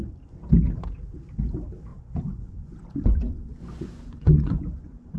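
Small waves slapping against the hull of a drifting fishing boat: irregular low thumps about once a second, with a brief hiss about three and a half seconds in.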